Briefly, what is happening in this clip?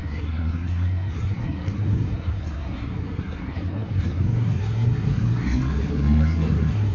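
Road traffic: a steady low rumble of cars going by.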